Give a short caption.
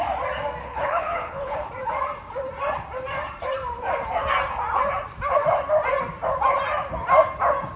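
A pack of beagles giving voice on a swamp rabbit's trail: many overlapping bays and yips run on almost without a break.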